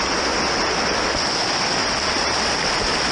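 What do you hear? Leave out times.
Small woodland creek flowing steadily, a constant rush of running water.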